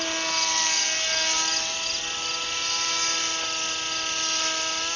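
Electric motor and propeller of an RC Aerobird plane in flight, a brushed ferrite motor turning a 6x3 prop. It gives a steady buzzing whine with small shifts in pitch.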